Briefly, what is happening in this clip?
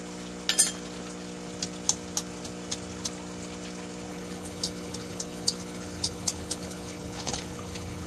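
Steady low electric hum, with scattered light clicks and taps from snail shells and plastic bottles being handled.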